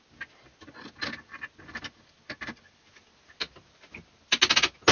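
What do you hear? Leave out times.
Irregular metal clunks, knocks and scrapes as an aluminium Ural motorcycle engine crankcase is handled and turned on a homemade steel engine stand. The loudest knocks come in clusters about a third, two-thirds and nearly all the way through.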